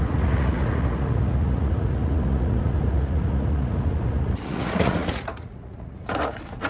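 Steady low rumble inside a car cabin, which stops suddenly about four and a half seconds in. Then a drawer slides open, followed by a few light clicks and rattles of small items being handled in it.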